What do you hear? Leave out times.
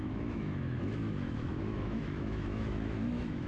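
Motocross dirt bike engine racing, revving up and falling back again and again as the throttle is worked.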